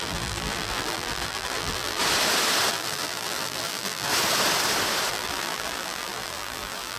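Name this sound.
ocean waves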